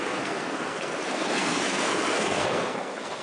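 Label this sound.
sea waves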